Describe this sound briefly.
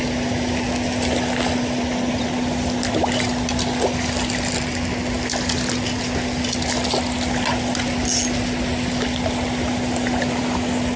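A hooked trout splashing at the water's surface as it is brought to a landing net: scattered short splashes over steady water noise, with a constant low hum throughout.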